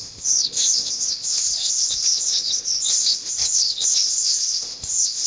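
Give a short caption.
A flock of white-eyes (pleci) chirping noisily and without pause, many quick high-pitched calls overlapping one another. This is a colony lure call of the kind played to attract wild white-eyes.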